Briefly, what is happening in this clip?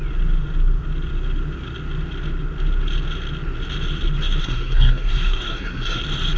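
Steady low rumble of a car driving along a town road: engine and road noise.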